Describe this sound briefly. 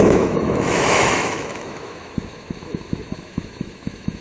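A firework cake fires its shots in salvos of sharp bangs.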